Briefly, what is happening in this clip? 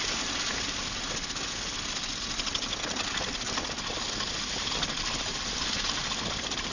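Drum shells and an electric guitar dragged over wet asphalt, making a continuous dense grinding and rattling noise. The guitar's scraping comes through its own line signal and the drums through an overhead microphone.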